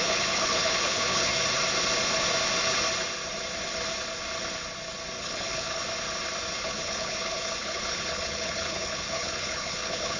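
Milling machine spindle running steadily with a whine, its end mill being lowered into a drilled hole in steel to slot it. The sound drops a little about three seconds in.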